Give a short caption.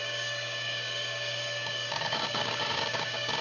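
Seagate Barracuda 9LP ST39173W, a 7,200 RPM ball-bearing SCSI hard drive, spinning with a loud steady whine and hum.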